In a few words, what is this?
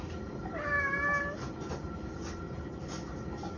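cat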